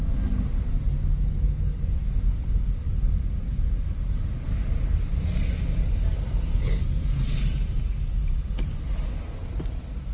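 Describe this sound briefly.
A car driving along a town road, heard from inside: a steady low rumble of engine and road noise, with a few faint knocks.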